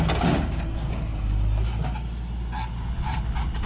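Diesel engines of a JCB backhoe loader and a tractor running steadily, with a loose rushing crash about half a second in as a bucketload of soil drops into the tractor's trolley. Several shorter knocks follow near the end as the bucket works the ground.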